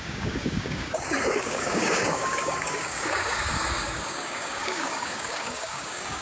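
Shallow water lapping and splashing right against the microphone, with a swimmer splashing in the water and some wind on the microphone.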